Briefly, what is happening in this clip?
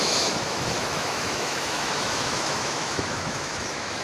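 Sea surf washing onto a sandy beach.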